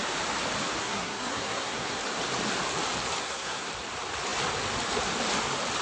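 Small waves washing in and breaking on a pebble and coral-rubble shore, a steady rush that swells a little past the middle.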